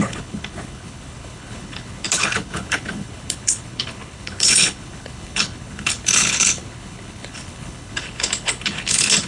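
Small plastic LEGO pieces being handled and pressed together: faint, scattered clicks and short rattles, the loudest about four and a half seconds in.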